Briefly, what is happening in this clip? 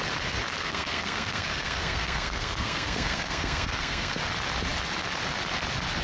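Steady rain falling, an even hiss dotted with small drop ticks.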